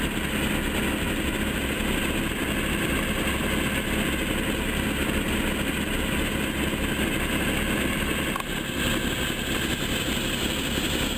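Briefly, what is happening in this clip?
Class 20 diesel locomotive's engine idling, a loud, steady running sound that does not change.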